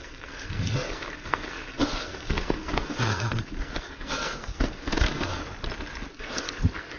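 Mountain bike rolling over rocky dirt singletrack: tyres crunching on dirt and stones, with many short knocks and rattles from the bike jolting over rocks.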